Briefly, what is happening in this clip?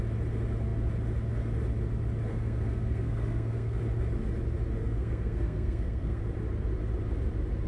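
Car driving at road speed, heard from inside the cabin: a steady low engine drone over tyre and wind rumble.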